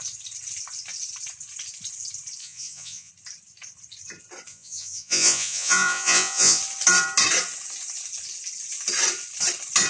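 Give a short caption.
Sliced onions sizzling in a hot stainless steel wok, with a spatula scraping and clattering against the pan as they are stirred.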